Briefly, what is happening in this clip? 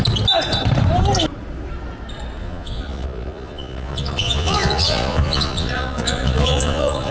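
Basketball game in a gym: a ball bouncing on the court in many short, sharp thuds, over a mix of players' and spectators' voices.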